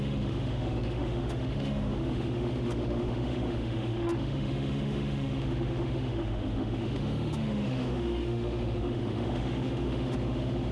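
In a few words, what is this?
drone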